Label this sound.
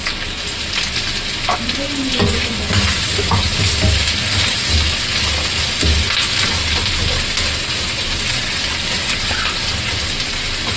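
frying food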